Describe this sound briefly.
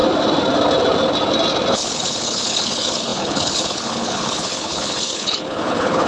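Homemade sawmill saw cutting through jowar wood, a continuous loud rasp over a steady running tone.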